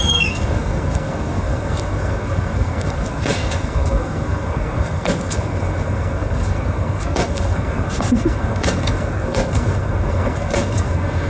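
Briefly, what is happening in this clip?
Secretary bird stamping at a snake on bare dirt.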